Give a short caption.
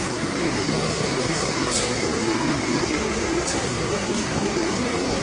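New York City subway train standing in the station with its doors open, its ventilation and electrical equipment running in a steady loud hum and rush with a thin high whine.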